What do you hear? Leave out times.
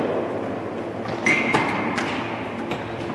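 Tennis balls struck by rackets and bouncing on an indoor court: irregular sharp pops and thuds over a steady din of a large hall.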